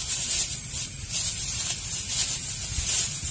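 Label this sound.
plastic bag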